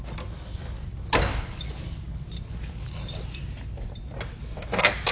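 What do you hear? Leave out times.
A set of car keys jangling.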